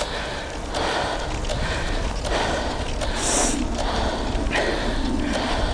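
Heavy, rhythmic breathing of a cyclist labouring up a steep hill climb, a little more than one breath a second. A short sharp hiss comes about halfway through, over a low wind rumble on the microphone.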